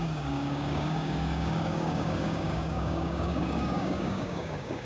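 Suzuki Jimny JB74's four-cylinder engine revving up and pulling steadily under load for about four seconds, then easing off, over a loud rushing noise.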